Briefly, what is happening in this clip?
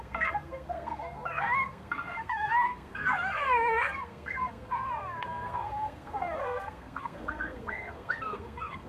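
Pug puppy crying in a string of short, high, wavering whines that slide up and down in pitch.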